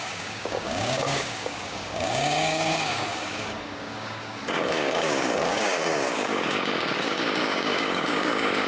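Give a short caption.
Makita two-stroke gas chainsaw being started and run.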